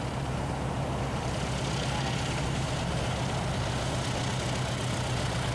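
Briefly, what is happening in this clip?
Lycoming IO-320-B1A four-cylinder engine of an RV-6 homebuilt plane running at idle while taxiing, propeller turning. It grows gradually louder as the plane comes closer.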